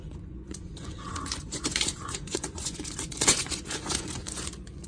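Clear plastic shrink wrap crinkling and rustling as cardboard punch-out token sheets are handled and slid out of it, in irregular crackles with one sharper crackle about three and a half seconds in.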